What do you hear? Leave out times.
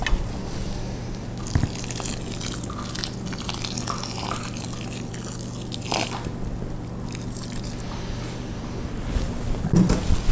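Hands working damp peat moss and perlite seed-starting mix in a plastic tub, stirring and squeezing it.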